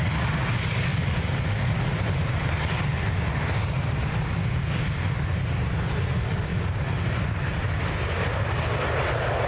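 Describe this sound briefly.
Jet2 Boeing 737's twin CFM56 turbofans running at take-off thrust as the airliner accelerates down the runway: a loud, steady, heavy low rumble.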